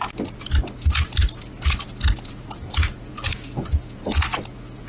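Computer mouse and keyboard clicking: about a dozen short, irregular clicks, each with a dull thud, as the user works at the desk.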